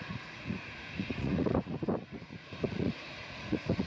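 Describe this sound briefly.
Airliner engines running on the runway: a steady high whine with uneven low rumbling gusts over it.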